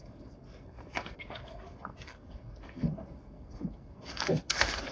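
Plastic freezer bags rustling and crinkling as they are handled, with a few soft taps and clicks; the rustling gets louder about four seconds in.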